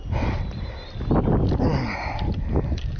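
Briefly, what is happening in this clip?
Handling noise close to the microphone as a landed striped bass is held and unhooked, with scattered rustles and knocks over a steady low rumble of wind and surf.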